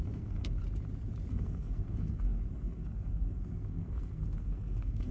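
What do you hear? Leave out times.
Steady low rumble of a vehicle driving on a snow-covered road, heard from inside the cabin: engine and tyre road noise, with faint scattered ticks.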